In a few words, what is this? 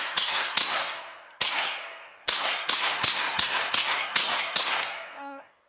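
pistol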